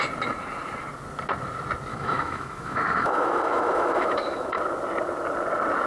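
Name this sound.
skateboard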